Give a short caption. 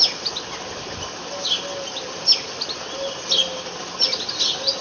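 Small garden songbirds chirping and calling: many short, high notes.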